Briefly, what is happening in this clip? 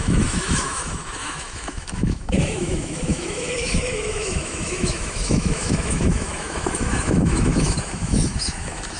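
Axial Capra RC rock crawler driving over rock, its small electric drive and tyres working against the stone.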